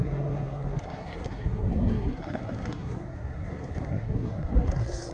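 Wind buffeting the camera microphone, an uneven low rumble, with a steady low hum that stops about half a second in.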